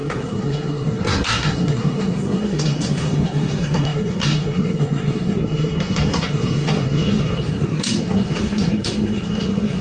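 A white plastic laundry basket knocked and clicked by a Siamese cat climbing into it and moving about inside. There are a handful of sharp knocks, the loudest about a second in, over a steady low hum.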